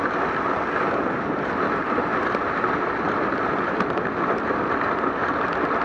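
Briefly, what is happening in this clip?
Steady wash of noise from a bicycle riding on a wet road: tyre hiss and spray on the soaked pavement mixed with wind on the bike-mounted camera's microphone, with a few faint clicks.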